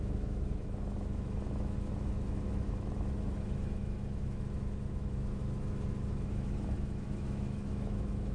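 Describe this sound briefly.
Small helicopter in flight heard from inside the cabin: engine and rotors running steadily, a constant low hum.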